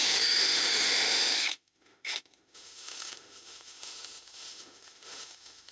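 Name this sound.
hammer drill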